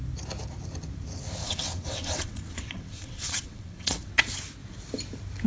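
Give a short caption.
A metal coin scraping the coating off a scratch-off lottery ticket, faint and quick back-and-forth, in several runs with short pauses between.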